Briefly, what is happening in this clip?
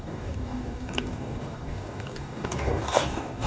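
Close-up eating sounds: crisp biting and chewing of battered fried chicken wings and raw spring onion, a steady run of small crunches and clicks.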